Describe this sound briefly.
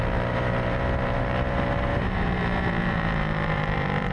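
Racing kart engine at full throttle, heard onboard. Its pitch climbs steadily along the straights and drops sharply when the driver lifts for the corners.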